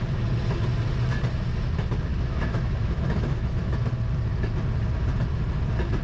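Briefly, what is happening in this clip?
Railroad speeder (track motorcar) running steadily along the rails: its small engine and the wheels on the track make an even, unchanging sound.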